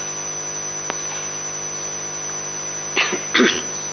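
Two short coughs from a person about three seconds in, over a steady electrical hum from the room's sound system.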